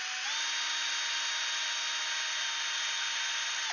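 Electric drill spinning a Q-tip to polish a carburetor's needle seat: a steady motor whine that steps up in speed about half a second in and stops abruptly near the end.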